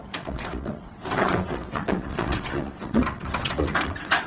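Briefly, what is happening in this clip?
Goats in a pen.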